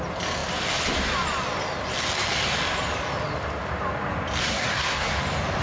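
Road vehicles passing by on the street below, each a short rushing tyre hiss that swells and fades with a falling pitch, four times over a steady background hum.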